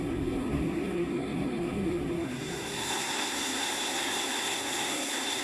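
Supercharged V8 engine of a light-modified pulling tractor running hard, heard from on board. About two seconds in it gets louder and harsher, with the throttle opened further as the tractor pulls down the track.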